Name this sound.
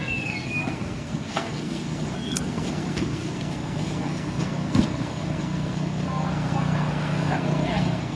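voices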